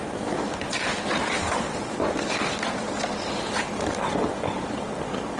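Paper pages of a picture book being turned and pressed flat by hand: a few brief rustles and soft crinkles, the loudest about half a second in.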